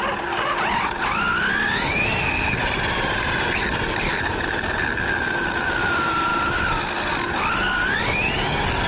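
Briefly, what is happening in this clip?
RC truggy's motor whining as it is driven hard, its pitch rising and falling again and again with the throttle, over steady tyre and road noise picked up by the onboard camera.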